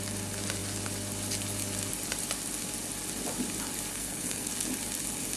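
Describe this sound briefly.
Chopped red onions sizzling faintly and steadily in olive oil in a hot frying pan.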